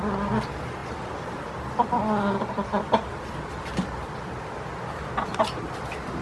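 Domestic hens giving two drawn-out calls, each under a second long, one at the start and another about one and a half seconds in. A few short sharp knocks follow later.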